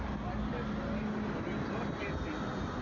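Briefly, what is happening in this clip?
Street ambience: a steady wash of road traffic, with people talking indistinctly in the background.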